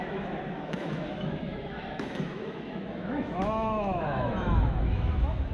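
Badminton rally in a reverberant sports hall: sharp racket strikes on the shuttlecock about once a second, with a short rising-and-falling squeak of sneakers on the court floor about three and a half seconds in, over the chatter of players on the other courts.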